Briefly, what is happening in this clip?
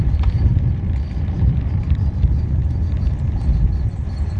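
Wind buffeting the microphone and tyre rumble as a bicycle rolls along a paved road.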